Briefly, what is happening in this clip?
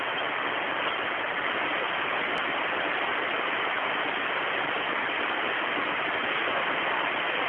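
Steady hiss of static on the Soyuz capsule's air-to-ground radio link.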